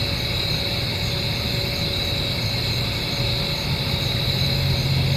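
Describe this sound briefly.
Night insects chirring steadily in a continuous high, faint chorus, over a low rumble that swells slightly late on.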